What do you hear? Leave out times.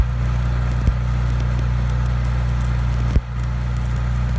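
Stick-welding arc crackling and hissing as an electrode is run on a steel wagon axle bracket.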